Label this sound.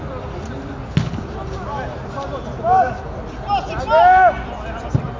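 football match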